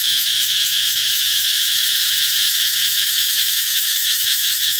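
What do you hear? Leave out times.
A chorus of many cicadas singing together: a very loud, steady, high-pitched buzz.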